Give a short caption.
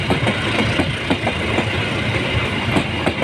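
A long passenger train's coaches rolling past on the rails, their wheels clacking irregularly over rail joints under a steady rumble. The sound fades gradually as the train draws away.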